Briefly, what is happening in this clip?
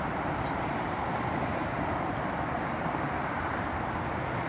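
Steady traffic noise from a busy multi-lane highway.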